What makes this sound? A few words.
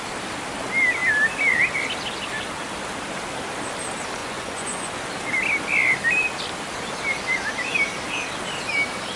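bird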